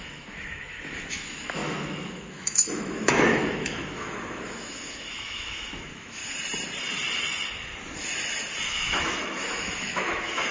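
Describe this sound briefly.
Knocks and thuds in a fire-damaged room.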